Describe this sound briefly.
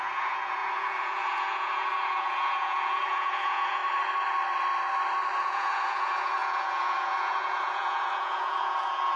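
N-gauge model train running on the layout's track: a steady whine from the locomotive's motor over a hiss of wheel and rail noise, with a lower hum that shifts in pitch a few times.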